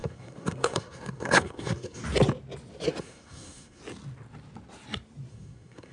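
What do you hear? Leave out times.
Cardboard box and plastic wrapping being handled while a camcorder is unboxed.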